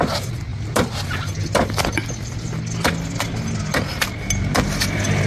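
A knife chopping into a coconut's husk and shell, blow after blow: about eight sharp strokes, roughly one every three-quarters of a second.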